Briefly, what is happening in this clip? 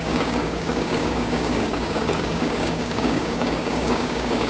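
Heavy monsoon rain falling, a steady hiss with a faint low hum underneath.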